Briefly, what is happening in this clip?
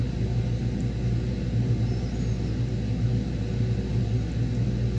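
Steady low hum and rumble that does not change.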